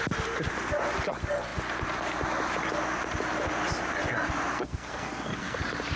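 Footsteps of a person walking on grass with a dog trotting at heel: soft, irregular thumps, several a second, over a steady hiss, with one sharper knock near the end.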